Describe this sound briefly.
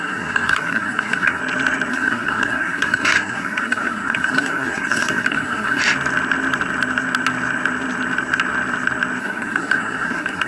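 Wheels of a dog-drawn rig rolling steadily over a tarmac path, with sharp clicks and knocks from the rig now and then.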